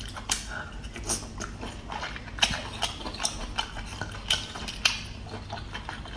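Chewing a mouthful of braised abalone: irregular wet mouth clicks and smacks, about one or two a second.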